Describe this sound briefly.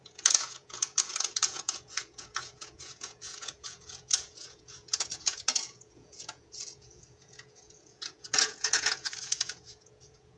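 Small scissors snipping through a thin plastic cup: runs of crisp, rapid clicking snips with short pauses between them.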